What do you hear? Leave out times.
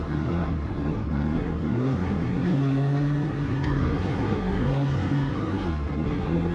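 ATV engine revving up and down repeatedly as it is ridden off road.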